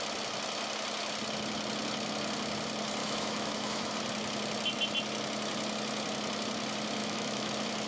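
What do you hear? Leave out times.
Diesel engines of a JCB Fastrac 3230 Xtra tractor bogged in silage and a LIAZ ST 180 loader running steadily, with a constant low drone.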